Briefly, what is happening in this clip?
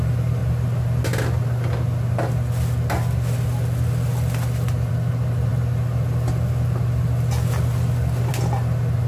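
A steady low mechanical hum, with scattered light clicks and taps as flour-coated peppers are picked out of a stainless steel mixing bowl.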